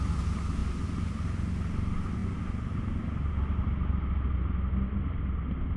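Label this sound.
motorcycle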